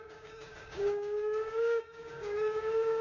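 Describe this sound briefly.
Steam whistle of WW&F No. 9, a two-foot-gauge steam locomotive, blowing long, long, short, long, the grade-crossing signal, each blast sliding up to pitch as it starts.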